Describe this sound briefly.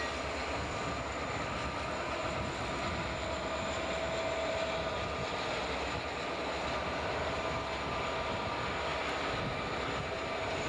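EMD diesel locomotives heading a coal train pass by with their engines running, a low rumble under a steady high whine, growing louder as the units draw near and go past.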